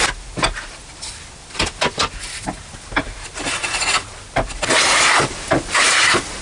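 Metal bench plane working a hardwood board by hand: a few short knocks, then from about four and a half seconds in, two longer hissing strokes as the blade takes shavings.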